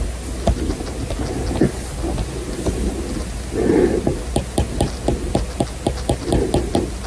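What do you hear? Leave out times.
Apple Pencil tip tapping and stroking on an iPad's glass screen.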